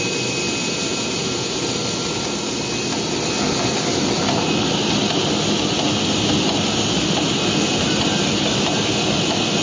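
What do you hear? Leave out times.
CNC knife cutting machine for shoe uppers running, a loud steady rushing noise from the vacuum blower that holds the material flat on the cutting table.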